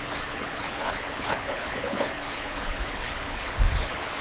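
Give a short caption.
A cricket chirping steadily.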